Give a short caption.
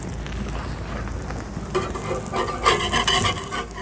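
A puda of wheat flour and jaggery batter sizzling steadily on a hot iron tawa over a wood fire.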